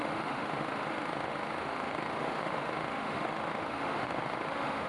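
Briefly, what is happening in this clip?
Old-model Krisbow petrol generator running steadily, its carburettor cleaned after long disuse.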